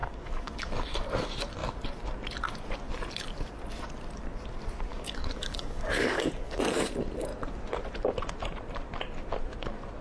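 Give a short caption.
Close-miked eating of sticky, sauce-glazed braised beef tendon: a steady run of short, wet chewing and mouth clicks. About half a dozen louder, longer bites are spread unevenly through it.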